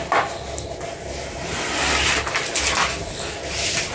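Sheets of sticky-backed green paper being handled: a sharp click about a third of a second in, soft rustling, and a fainter click about three seconds in.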